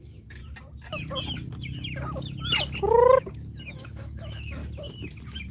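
Backyard chickens clucking, with many short clucks throughout and one loud squawk about two and a half seconds in.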